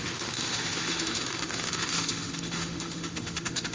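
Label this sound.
plastic packet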